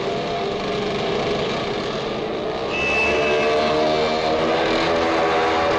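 A small motorcycle engine running as it is ridden around a circus ring, growing louder about three seconds in.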